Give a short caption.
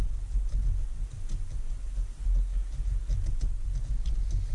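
A heavy, uneven low rumble, with faint scratchy ticks of a small screwdriver tip picking at the carbon-stuck ring of a two-stroke outboard piston.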